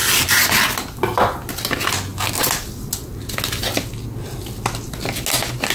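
Plastic bag crinkling and rustling as paste is squeezed out of it by a gloved hand, in irregular bursts with a few sharp crackles.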